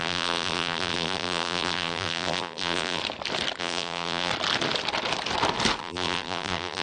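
Plastic zip-lock freezer bag crinkling and rustling irregularly as it is shaken and kneaded, tossing meat in marinade inside it.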